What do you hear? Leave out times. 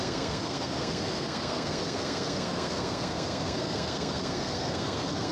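Rubber-tyred Montreal metro train running through a tunnel, heard from inside the car: a loud, steady rushing roar.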